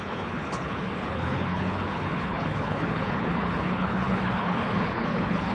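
Steady low engine hum over a background of outdoor noise, growing slightly louder.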